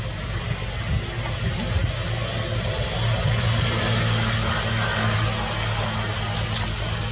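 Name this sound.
ambient noise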